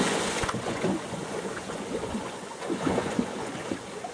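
The end of a big splash as two people plunge feet-first into the sea: spray hisses for about the first second, then the water churns and slaps with small splashes as they surface and start to swim.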